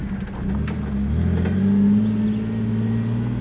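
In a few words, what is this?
jeep engine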